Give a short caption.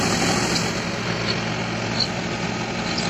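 Yanmar combine harvester running, a steady engine and machinery drone. The sound shifts abruptly a few times, with the engine note steady between the changes.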